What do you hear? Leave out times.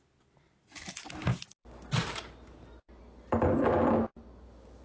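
Plastic crisp packets crinkling and rustling as they are pushed into a drawer. After a pause come a few separate knocks and scrapes.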